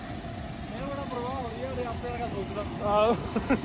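Voices of riders talking over a steady low rumble of wind and road noise.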